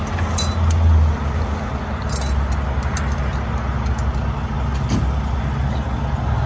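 Steel tire chain links clinking a few times as gloved hands pull the chain into place on a semi truck's drive tire. A steady low idling engine hum runs underneath and is the loudest sound.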